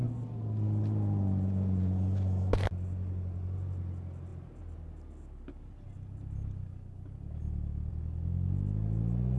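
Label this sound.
truck engine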